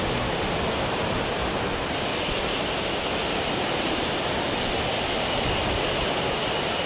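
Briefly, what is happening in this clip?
Mountain stream rushing over rocks: a steady, even rush of flowing water.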